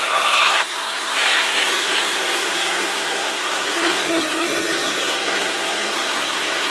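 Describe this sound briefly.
Makita 36V cordless electric chainsaw running flat out and cutting through a dense lodgepole pine log, its motor whine sagging in pitch under load.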